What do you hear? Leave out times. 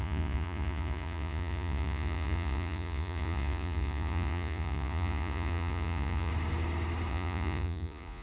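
Ford pickup truck's engine working under throttle as the truck reverses through snow.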